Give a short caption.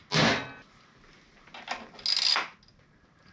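Socket ratchet clicking as it cranks in a motorcycle's rear-wheel chain adjuster bolt, taking up chain slack.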